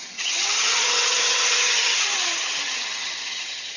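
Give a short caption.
Eastman EKSD-10 corded 350 W electric screwdriver motor run in five bursts. Each time the motor whine rises in pitch as it speeds up and falls away as it slows, with short pauses between runs.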